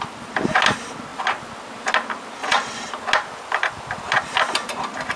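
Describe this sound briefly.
Spanner working on a motorcycle's exhaust mounting bolts: a string of sharp metallic clicks and ticks at irregular intervals, some in quick pairs.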